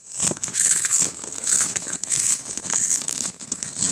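Close-up crackling and crunching of Jagalchi snack crackers, a quick irregular string of crisp crackles.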